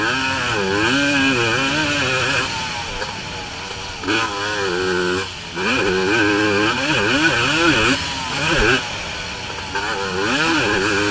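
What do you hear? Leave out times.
Racing ATV engine revving hard and dropping back again and again as the rider works the throttle through the track.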